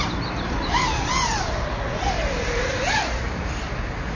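FPV quadcopter's brushless motors and 5-inch propellers whining, the pitch sliding down and back up several times as the throttle changes, over a low steady background rumble.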